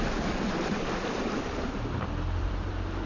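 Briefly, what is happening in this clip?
Motorboat engine running steadily over water and wind noise.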